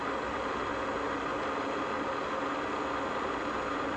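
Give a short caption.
Millport Model 2S knee milling machine running, its 2 HP three-phase spindle motor and head giving a steady, even hum.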